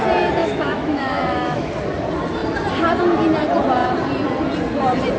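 Speech: a woman talking in an interview, with the chatter of a crowd behind her.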